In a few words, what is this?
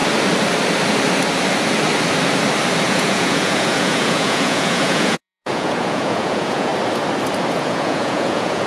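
river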